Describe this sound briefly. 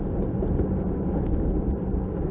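Steady wind rush over a racing bicycle's handlebar-mounted camera microphone at about 41 km/h, with tyre and road noise underneath.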